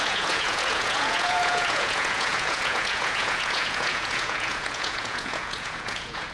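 Audience applauding, loud and steady, tapering off near the end, with a single voice briefly rising above it about one and a half seconds in.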